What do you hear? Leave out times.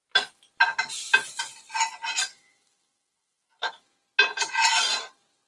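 Dishes and kitchen utensils being handled, clattering and scraping in a series of short separate bursts with silent gaps between them.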